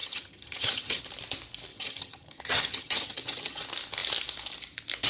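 Packaging crinkling and rustling as it is handled, in irregular strokes, with one sharp click near the end.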